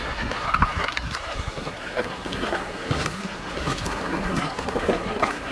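Wind buffeting the microphone on an open rock jetty, with irregular footsteps and scrapes on the stone blocks and small waves lapping at the rocks.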